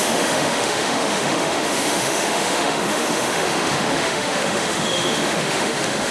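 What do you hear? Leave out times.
Freight cars (tank cars and covered hoppers) rolling past, with the steady noise of steel wheels running on the rails.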